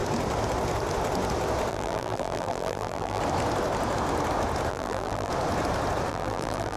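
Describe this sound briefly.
Gauge 1 live steam locomotive hauling a train of coaches past, with a steady rushing hiss and light rapid ticking from its running.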